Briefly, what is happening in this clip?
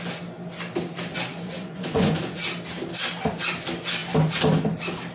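Hacksaw cutting through PVC pipe in fast back-and-forth strokes, in two spells with a few knocks of the pipe in between.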